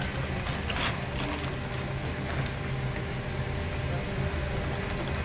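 Bakery machinery running with a steady low hum, with a short rustle about a second in as flour is tipped from a sack into the mixer bowl.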